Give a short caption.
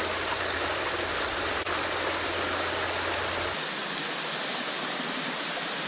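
Small forest stream running steadily over rocks.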